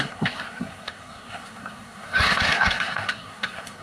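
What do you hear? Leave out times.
Vintage NSU motorcycle engine running at a low idle.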